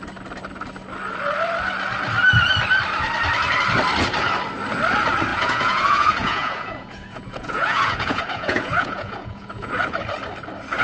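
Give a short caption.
A motorized Tonka Chevron toy tow truck's drive motor and gears whine as it drives, stopping and starting a few times. The whine rises in pitch as it speeds up after the longer pause.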